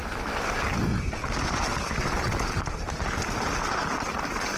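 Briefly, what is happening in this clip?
Wind buffeting an action camera's microphone over the rumble of a mountain bike's tyres on dirt and rock at speed, with frequent clicks and rattles from the bike as it goes over bumps.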